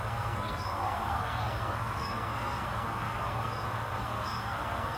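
Outdoor rural ambience: a steady low hum under a light haze of background noise, with short high chirps about every half second, like a small bird or insect.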